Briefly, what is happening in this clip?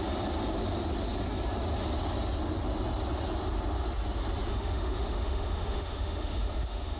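Airbus A380's four jet engines running at high power as the airliner rolls past and away down the runway on its takeoff roll: a loud, steady rumble with a heavy low end.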